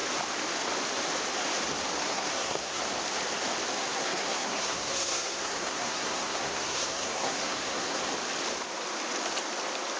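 Rushing whitewater of river rapids churning around a kayak's bow: a loud, steady hiss of water. About eight and a half seconds in, the low rumble drops away and the water sound goes on lighter.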